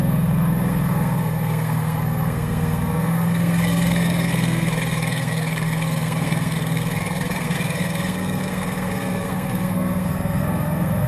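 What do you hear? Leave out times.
Motorboat engine running at low throttle.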